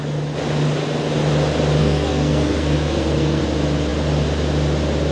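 Steady mechanical hum of a standing passenger train's coaches at a platform, from their air-conditioning and electrical equipment: a low hum that gets louder about one and a half seconds in, under a tone that pulses on and off in an even rhythm.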